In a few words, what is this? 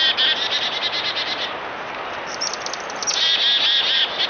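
animal call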